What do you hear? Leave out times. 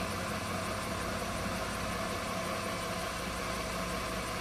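Vertical milling machine running steadily.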